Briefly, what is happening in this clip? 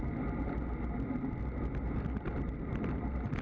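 Steady rushing wind and road noise from a road bicycle ridden at speed.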